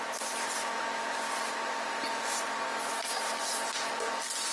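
Handling noise from an ELMO 8 mm film camera turned over in white cloth gloves: a few small clicks and knocks, then a short rustle near the end, over a steady background hiss.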